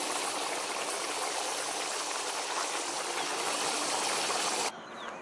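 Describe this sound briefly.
Goat leg sizzling in hot oil and its own juices in a pot, a dense steady hiss.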